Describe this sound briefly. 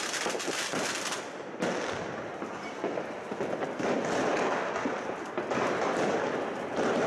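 Fireworks: ground fountains hissing as they spray sparks.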